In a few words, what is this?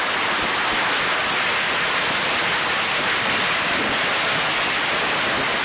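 firecrackers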